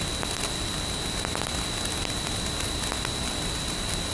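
Steady hiss of recording static with a thin high whine, broken by about ten sharp clicks and crackles, several in quick succession about one and a half seconds in. It is a faulty audio feed that the uploader thinks comes from the GP10 Bluetooth audio adapter needing an update.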